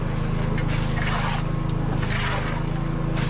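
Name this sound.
shovel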